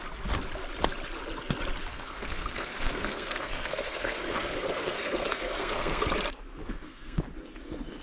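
A stream's water running in an even rush that stops abruptly about two-thirds of the way through, leaving a much quieter background.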